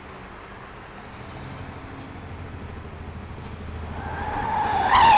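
Road traffic rumble that swells as a vehicle approaches, then a loud, wavering tyre screech from a vehicle skidding, beginning about five seconds in.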